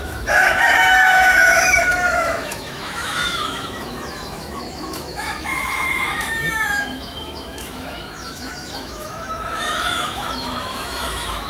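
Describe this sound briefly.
Roosters crowing several times.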